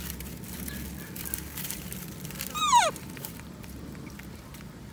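A kitten gives one short mew about three seconds in, rising briefly then falling sharply in pitch, over faint rustling of the two animals scuffling in dry grass.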